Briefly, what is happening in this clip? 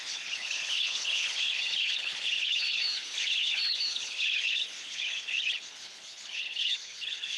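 Dense chorus of wild birds: many short, high chirps and calls overlapping, with occasional quick upward-sweeping notes, going on without a break.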